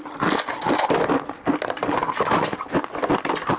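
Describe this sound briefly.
Freezer frost ice bitten and chewed close to a lapel microphone: dense, rapid crunching and crackling that goes on without a break.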